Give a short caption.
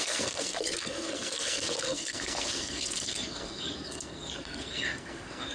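Water running from a tap and splashing into a sink, coming in several loud gushes after a quiet start, with knocks and clatter between them.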